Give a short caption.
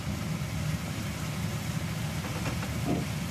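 Steady hum of a kitchen range hood fan.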